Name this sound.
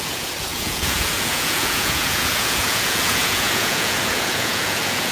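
stream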